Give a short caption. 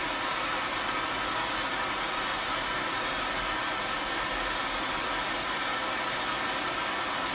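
Hand-held gas torch burning with a steady hiss, its flame heating a steel steering arm clamped in a vise to loosen a seized ball stud.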